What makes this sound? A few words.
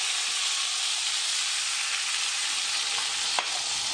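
sizzling pot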